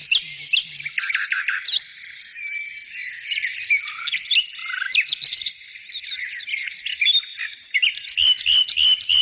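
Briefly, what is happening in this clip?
Songbirds singing: a dense, continuous chorus of quick chirps, trills and short whistles from several birds overlapping.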